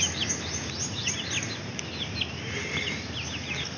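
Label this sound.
bird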